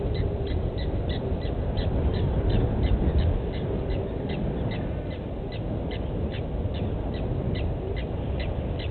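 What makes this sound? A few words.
bird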